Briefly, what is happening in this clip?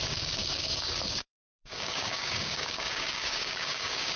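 Hot oil sizzling and crackling around whole fish deep-frying in a wok, a dense steady sizzle.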